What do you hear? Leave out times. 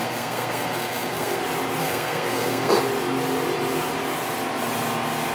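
Paint roller rubbing over a textured wall in quick repeated strokes, with a steady background hum.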